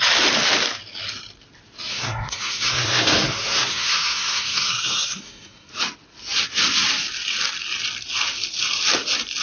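Thin plastic grocery bags rustling and crinkling in irregular bursts as they are handled and opened. The sound stops suddenly near the end.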